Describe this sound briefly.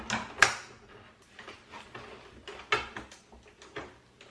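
Plastic front bezel of a Philips 243V5LHAB LCD monitor being forced apart by hand: irregular creaks and clicks as its snap-in clips strain and give.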